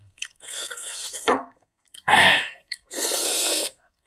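A man eating with his hand breathes hard through the mouth. There is a rush of breath about a second in, a short loud vocal burst around two seconds in, then a steady hiss of air lasting about a second.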